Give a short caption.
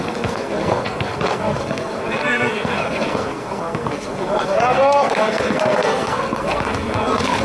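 Sounds of a basketball game: scattered knocks of the ball bouncing and players moving on the court.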